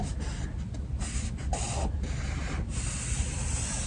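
Felt-tip pen faintly scratching across paper in short strokes as it draws a line.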